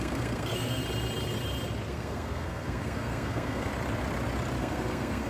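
Several farm tractors' diesel engines running steadily as the tractors drive slowly past close by, with a brief thin high-pitched tone about half a second in.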